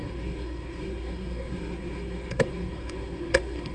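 Lock pick clicking against the pins inside a Sargent lock cylinder during picking: a few small, sharp metallic clicks, two louder ones in the second half, over a faint steady hum.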